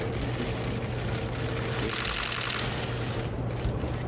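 A rapid burst of camera shutter clicks, cameras firing in continuous mode, lasting under a second about halfway through, over a steady low hum of room tone.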